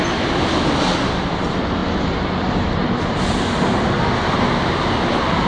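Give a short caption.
Steady street traffic noise.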